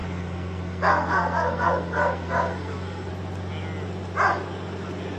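A dog barking in quick runs of about four barks a second, over a steady low hum.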